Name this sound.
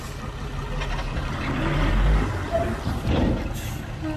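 dump truck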